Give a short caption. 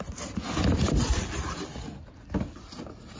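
A cardboard shipping box and its packing being opened and handled by hand: on-and-off scraping, rustling and rubbing of cardboard and paper, with a few sharp knocks.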